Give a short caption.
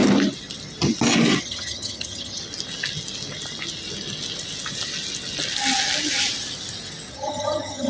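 A ladle stirring a thick, boiling curry in a metal pot.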